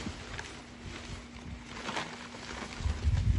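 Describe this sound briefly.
Crumpled newspaper wrapping rustling and crinkling as it is pulled apart by hand to unwrap a piece of china.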